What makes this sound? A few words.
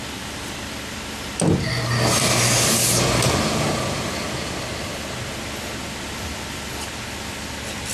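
fabric rustling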